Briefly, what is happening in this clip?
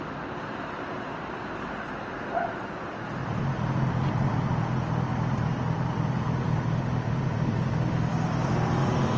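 Class 67 diesel locomotive's V12 two-stroke engine running steadily as the train approaches.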